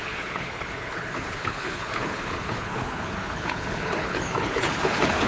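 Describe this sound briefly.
Railway depot noise around a standing Keikyu 1000 series train.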